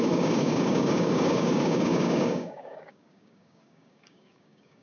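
Hot air balloon's propane burner firing in one steady blast, cutting off about two and a half seconds in.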